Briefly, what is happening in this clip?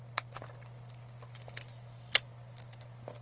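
Clear plastic tube of sand-like moon dust handled in the hands, with its plastic tag loop.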